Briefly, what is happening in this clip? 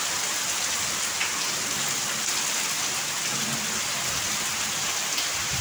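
Steady wind-driven rain falling, with a few brief low thumps scattered through it.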